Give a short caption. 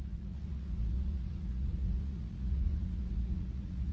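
Room tone during a silent pause: a steady low hum with a fluctuating low rumble underneath and faint hiss.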